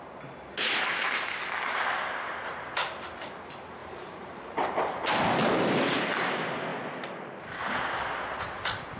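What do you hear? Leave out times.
Scoped rifle fired from a bipod.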